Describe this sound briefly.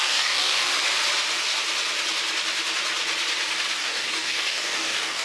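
Single-disc rotary floor machine sanding a concrete floor with coarse 26 to 30 grit abrasives: a loud, steady hissing grind.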